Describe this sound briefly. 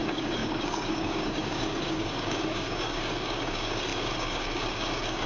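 Atlas metal lathe running in back gear, motor and gear train making a steady whirring drone, while a parting tool cuts off a short piece of brass rod.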